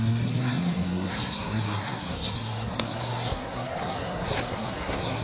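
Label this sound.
bird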